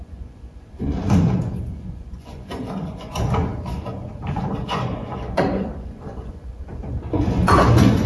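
Hand work with a screwdriver at the screws of a sheet-metal oven panel: irregular scraping, rattling and rustling that start about half a second in and come in several bursts, the loudest near the end.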